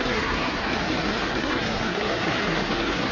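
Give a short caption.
Crowd noise in an indoor sports hall, a dense hiss of applause and chatter.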